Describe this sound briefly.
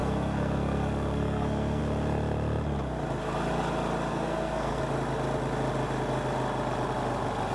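Motorcycle engine picked up by a microphone under the seat.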